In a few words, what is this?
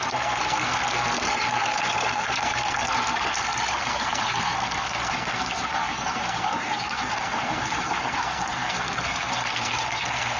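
running water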